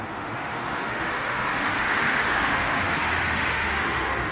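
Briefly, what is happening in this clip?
A car driving past on the street.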